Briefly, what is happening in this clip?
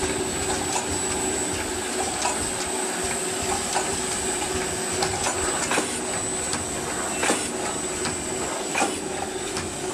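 Automatic can seaming machine running.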